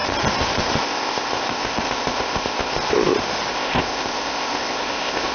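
Light, irregular clicks and rustles of close handling, with one sharper click about three and a half seconds in, then a faint steady hiss.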